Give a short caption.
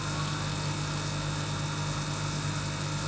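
Aquarium air pump humming steadily under a faint hiss.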